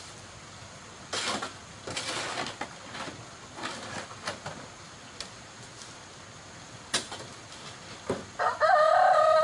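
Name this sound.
rooster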